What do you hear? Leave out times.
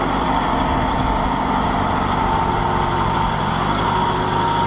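Diesel engine of a large wheel loader running under load as it climbs a ramp onto a low-bed trailer.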